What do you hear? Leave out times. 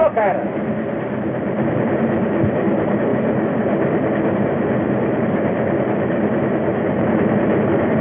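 Steam locomotive running at speed.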